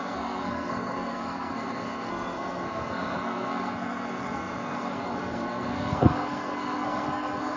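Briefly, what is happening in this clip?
Sur-Ron electric dirt bike's motor whining as it speeds up.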